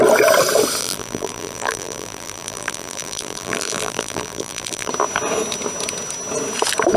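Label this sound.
diver exhaling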